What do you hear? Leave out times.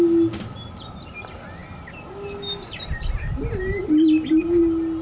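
Male greater prairie chicken booming.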